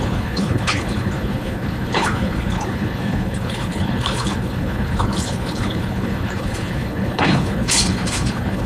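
Water being poured from a glass measuring cup into small plastic cups, trickling and dripping with a few light clinks, over a steady low hum that fits the dye station's fume-hood fan. One louder knock comes about seven seconds in.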